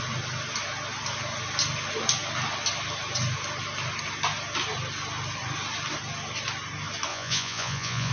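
Light clicks and clinks of plates, bowls and glasses being handled during a meal, about a dozen scattered taps, most of them between a half and four and a half seconds in. Underneath runs a steady low hum and hiss.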